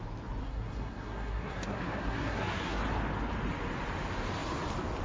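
Road traffic going by: a vehicle's noise swells and fades about halfway through, over a steady low rumble.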